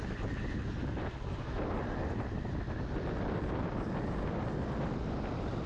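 Wind rushing over the microphone of a camera on a moving KTM Duke 200, heavy and steady, with the bike's single-cylinder engine running beneath it.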